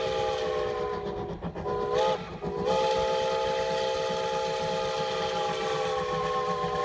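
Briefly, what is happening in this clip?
Steam locomotive Jeddo Coal Co. No. 85 rumbling as it approaches.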